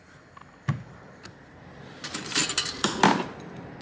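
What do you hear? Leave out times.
Scattered clicks and knocks of a plastic speaker housing being handled and fitted together.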